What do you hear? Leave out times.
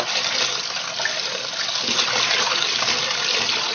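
Tap water pouring into a bowl of bangpung greens (Peucedanum japonicum) as they are rinsed by hand.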